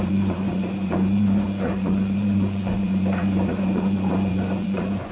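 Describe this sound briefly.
Daewoo DWD-FT1013 front-loading washing machine turning its drum during a cotton wash: it starts abruptly with a steady hum while the wet laundry falls and knocks irregularly inside the drum.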